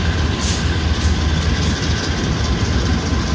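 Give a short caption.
Several GE AC44i diesel-electric locomotives running past close by, their engines making a steady deep drone with a faint steady whine above it. A few sharp clicks come from the wheels on the rails.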